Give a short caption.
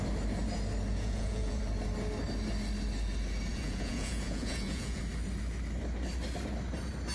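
Freight train cars rolling past close by: a steady rumble and clatter of steel wheels on rail.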